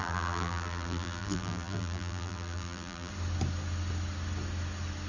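Steady low hum and hiss of room noise, with two light, sharp clicks about a second and a half and three and a half seconds in as an embroidery needle picks beads from a plastic plate.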